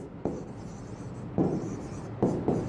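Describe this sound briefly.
Pen writing on the screen of an interactive display board: a run of short, irregular taps and scratches as a word is written.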